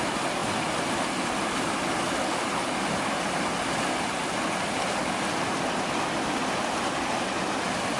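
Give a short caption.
Wastewater rushing turbulently through a concrete open channel, a steady loud roar of churning water.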